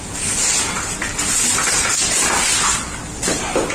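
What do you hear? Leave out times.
Handling noises from a car polisher and its pads: scattered rustles and a few sharp clicks and taps as the machine and pad are picked up and fitted, with the polisher itself not running.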